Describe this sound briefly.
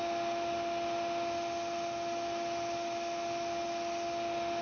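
Grizzly belt sander's motor running with a steady hum while a vintage Wüsthof kitchen knife blade is ground on the belt.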